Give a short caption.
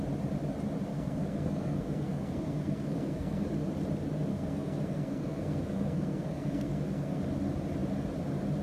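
A steady low mechanical hum that holds an even pitch and level throughout.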